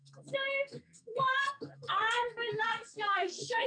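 A high voice in short sung phrases whose pitch glides up and down, with gaps between phrases and a low hum coming and going underneath.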